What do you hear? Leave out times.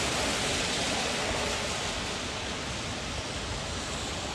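Steady hiss of traffic on a rain-soaked road, car tyres swishing over wet pavement, with wind noise on the microphone.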